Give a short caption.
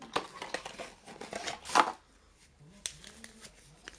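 Clear plastic blister packaging and a plastic bag being handled, with irregular crinkling, rustling and sharp clicks in short clusters.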